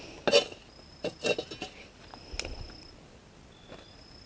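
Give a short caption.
Irregular sharp clicks, knocks and clinks of objects being handled.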